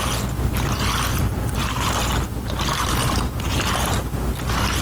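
Soil suspension sloshing faintly inside a rubber-stoppered 1,000 mL sedimentation cylinder as it is turned upside down and back, a soft swish about once a second. The cylinder is being agitated to disperse the soil before hydrometer readings.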